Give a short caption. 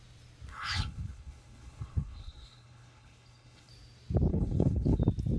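Outdoor ambience.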